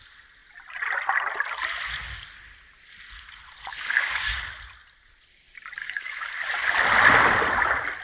Saugatauk Dunes State Park, Holland, Michigan, USA - Saugatuck Dunes State Park
Hydrophone recording within waves breaking on beach.